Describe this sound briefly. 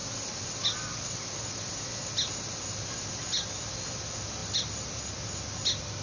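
Summer insect chorus making a steady high-pitched drone.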